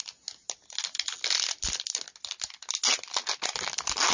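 Foil wrapper of a small Magic: The Gathering booster pack being torn open and crinkled by hand: a quick run of rustling crackles, loudest near the end.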